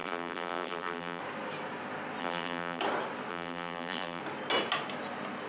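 Metal ladle scraping and clanking against a wok during stir-frying, as a series of sharp strikes over a steady hiss.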